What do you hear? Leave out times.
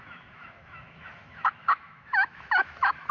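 Hen turkey yelps from a hunter's turkey call, loud and close.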